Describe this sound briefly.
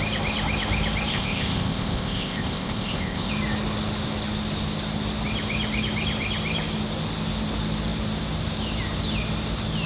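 Night insect chorus: crickets give a steady, high, continuous trill.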